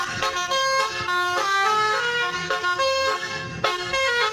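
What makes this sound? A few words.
bus horn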